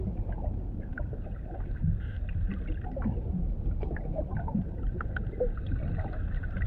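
Water lapping, over a low steady rumble with scattered faint clicks.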